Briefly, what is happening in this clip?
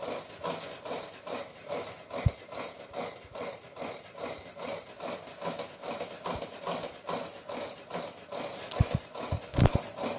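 Hand mixing crumbly wheat-flour dough in a glass bowl: a steady rhythm of soft squishing and pressing strokes.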